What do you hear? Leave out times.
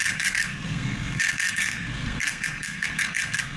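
SZ 08 cold welder torch (electro-spark deposition) sparking its electrode onto gray cast iron.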